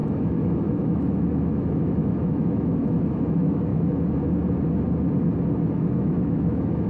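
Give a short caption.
Aircraft cabin noise in flight: a steady, loud drone of engines and rushing air, heard from inside the cabin.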